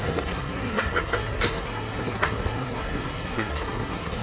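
Car noise heard from inside the cabin: a steady low rumble, with a few light clicks scattered through it.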